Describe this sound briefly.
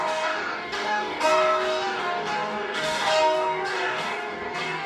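Concert of nine large church bells tuned in E-flat, rung by hand by a team of ringers in the Veronese style: a rapid, continuous succession of strokes with the tones overlapping and ringing on.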